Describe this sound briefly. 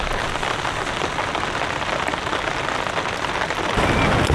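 Rain falling on a tarp.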